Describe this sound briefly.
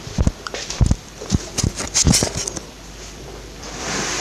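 Irregular soft thumps and knocks, the sound of someone moving through a house while holding a camera.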